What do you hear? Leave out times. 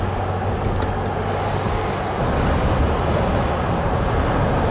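2019 Mercedes-Benz G550 with a twin-turbo V8 driving on pavement: a steady low engine hum mixed with tyre and road noise.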